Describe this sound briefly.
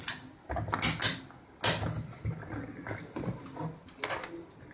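Handling noise from a resistor set's packaging.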